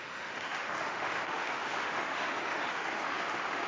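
A large audience applauding. The clapping starts at once, swells over the first second and then holds steady.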